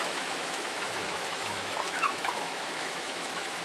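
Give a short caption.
Steady rain falling in a thunderstorm, with a few louder drops or drips standing out now and then.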